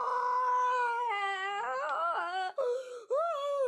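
A high-pitched voice wailing in a mock-dramatic cry: one long held note, then a wobbling, wavering stretch, then two shorter wails.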